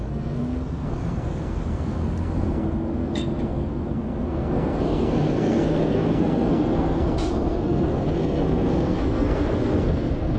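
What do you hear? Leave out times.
Garbage truck backing up.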